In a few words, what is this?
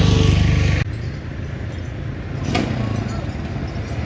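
engine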